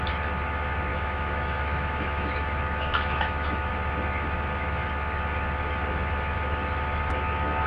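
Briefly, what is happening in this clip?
Steady electrical hum with a thin high whine, the self-noise of a low-quality webcam microphone, with a few faint soft clicks.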